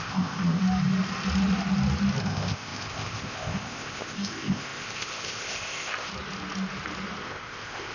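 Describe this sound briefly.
A motor vehicle running along the road: a steady, wavering engine hum under continuous road and wind noise.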